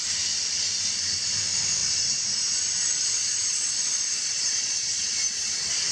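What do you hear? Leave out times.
Loaded coal gondola cars of a freight train rolling steadily past: a continuous rumble of steel wheels on rail under a steady high-pitched wheel squeal and hiss.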